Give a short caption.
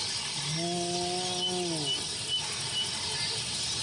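Dawn bush ambience.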